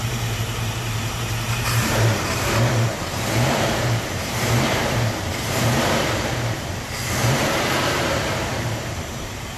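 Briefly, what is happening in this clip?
Pontiac 326 V8 with a four-barrel carburettor idling steadily.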